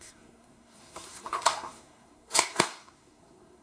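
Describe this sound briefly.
Spring-powered airsoft shotgun being cocked and fired over and over, firing 0.20 g BBs at about 110 m/s.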